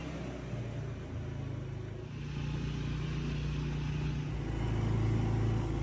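Quad bike (ATV) engine running steadily under way, its note shifting a couple of times.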